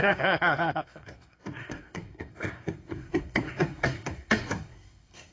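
Rear brake drum being rocked and worked off the hub by hand: a run of quick metal clunks and knocks. A short wavering, pitched sound comes before them in the first second.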